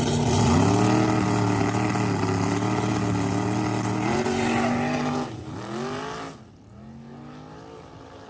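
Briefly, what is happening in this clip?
Two drag cars launching side by side at full throttle.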